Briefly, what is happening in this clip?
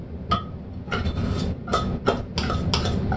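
Metal spoon scraping and tapping inside an opened tuna can, digging the tuna out.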